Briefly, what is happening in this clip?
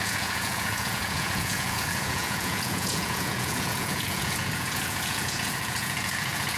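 Heavy stormy rain pouring down steadily in a dense, even hiss, with a steady low hum underneath.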